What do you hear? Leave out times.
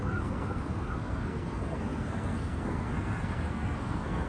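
Steady rumble of city road traffic and wind on the microphone.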